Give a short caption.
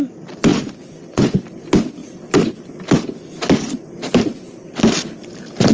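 Hammer repeatedly striking a box, about twenty sharp blows.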